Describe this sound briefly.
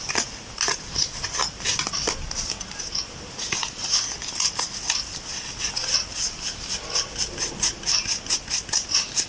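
A new deck of DOS playing cards being handled and fanned through by hand: many small clicks and the rustle of card stock.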